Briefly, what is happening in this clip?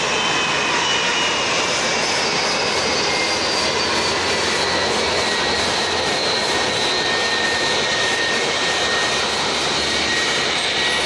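Boeing 757-300's twin turbofan jet engines whining and rumbling at taxi power.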